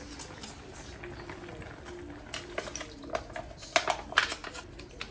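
Coconut milk pack being handled and squeezed into a pan of simmering curry: scattered light clicks and crinkles, the loudest cluster about three and a half seconds in.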